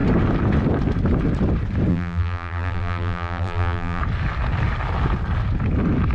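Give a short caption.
Steady low rumble of wind buffeting a handlebar-mounted GoPro's microphone, mixed with the fat tyres rolling over a gravel track.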